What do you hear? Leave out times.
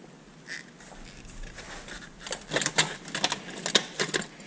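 Hands handling the car's wiring and a 12 V battery cable terminal.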